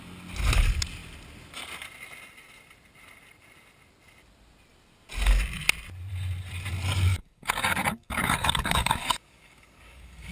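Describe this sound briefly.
Four-wheeled downhill mountain bike rushing past on a dirt trail, its tyres scraping and crunching over dirt and gravel. It comes in several separate noisy passes with gaps between them.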